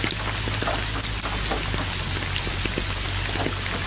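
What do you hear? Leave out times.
Steady rain falling on a wet asphalt road: a constant hiss dotted with many separate drop ticks.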